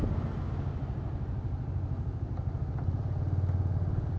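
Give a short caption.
Small motor scooter engine running at low speed while riding slowly, a steady low drone.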